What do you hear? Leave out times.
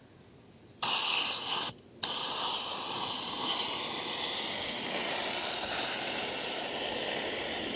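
Water hissing from a garden hose spray nozzle as it rinses the fins of an RV rooftop air conditioner's coil.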